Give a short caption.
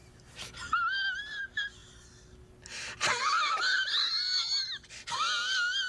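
A high-pitched, wavering wail with a fast vibrato, in several phrases with short gaps.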